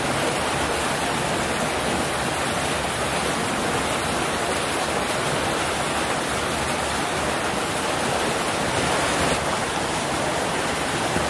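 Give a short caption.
Steady rushing and splashing of water pouring from an inflow pipe into a concrete trout raceway, its tone shifting slightly a couple of times.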